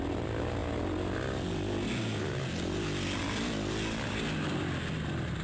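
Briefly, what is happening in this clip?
Two-stroke motocross bike's engine running hard, close to the microphone, its pitch rising and falling again and again as the throttle opens and closes and the gears change.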